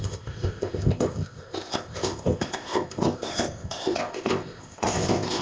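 Stiff steel-bladed scraper scraping along bare floorboards at the foot of the skirting: a run of rough, irregular scraping strokes with metallic clinks, the longest and loudest stroke near the end.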